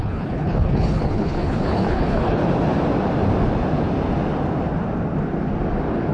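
Sea waves washing and breaking with wind buffeting the microphone, a steady rushing noise. A brief low bump on the microphone right at the start.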